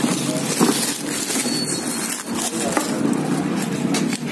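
Clear plastic wrapping crinkling and a cardboard box rustling as they are handled, in irregular crackles over a steady noisy background.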